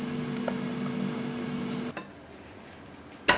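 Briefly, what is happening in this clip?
Steady electric motor hum of a running kitchen appliance.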